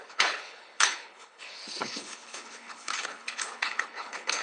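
Metal mounting hardware (bolt, nut and washers on a steel Unistrut channel) being handled: two sharp clacks about half a second and a second in, then a run of light rapid clicking.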